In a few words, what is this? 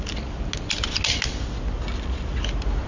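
air rifle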